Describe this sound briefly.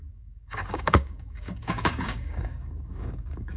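Clear plastic trays of colour pencils being handled.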